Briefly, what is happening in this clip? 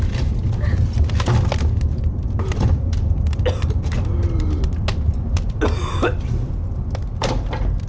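A burning house fire crackling: a stream of irregular pops and clicks over a steady low rumble.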